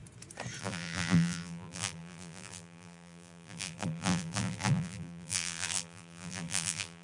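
Magic: The Gathering booster packs crinkling and rustling in their foil wrappers as hands shuffle them and spread them out, with irregular light clicks and taps.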